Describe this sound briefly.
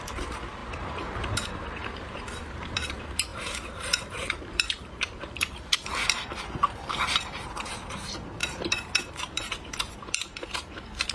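Close-miked eating: chewing with many quick, sharp crunches and clicks, and chopsticks tapping a bowl, as mouthfuls of rice, braised meat and peppers are eaten.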